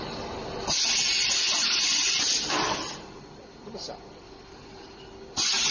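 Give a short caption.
Rotary cup-sealing machine running.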